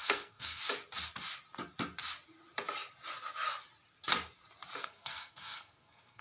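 Flat spatula scraping and pressing a buttered paratha against a flat griddle (tawa) while it roasts: quick, irregular rubbing strokes, about two or three a second, with a sharper one about four seconds in, stopping about five and a half seconds in.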